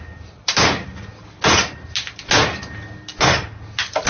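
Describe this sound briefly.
A machete-style blade chopping hard into something.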